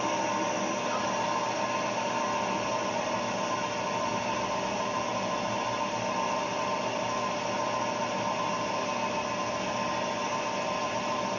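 Milling machine spindle running with a hand-sharpened 5/16-inch twist drill cutting a hole into a metal block: a steady hum and hiss with a couple of held tones.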